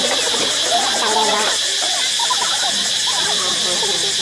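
Steady high insect drone, like cicadas in rainforest, under a jumble of short chattering voices that thins out about two seconds in.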